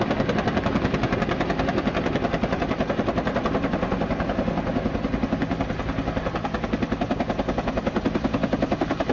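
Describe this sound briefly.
Firefighting helicopter running close by, its rotor blades beating out a loud, rapid, steady chop.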